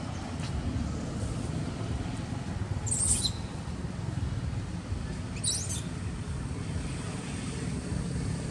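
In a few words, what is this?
animal chirps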